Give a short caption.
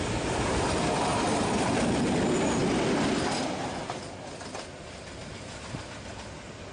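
ST44 diesel-electric locomotive with its two-stroke V12 diesel, heard approaching.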